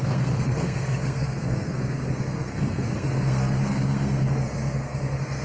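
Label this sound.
boat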